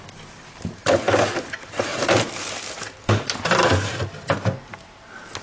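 Freezer drawer being pulled open and a metal baking tray handled into it: a run of about five sharp knocks and clatters with short rattles between them.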